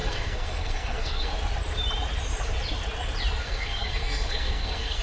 Thielenbruch, Köln, Deutschland - Kemperbach, forest ambience
Köln Thielenbruch forest, on a wooden bridge over creek Kemperbach, forest ambience in early spring
(Sony PCM D50, DPA4060)
21 March 2019, 17:05